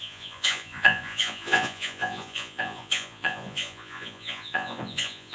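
Metal wash bowl knocking and ringing as food is stirred and washed in it by hand, a steady run of short clinks, about two or three a second, each leaving a brief ring.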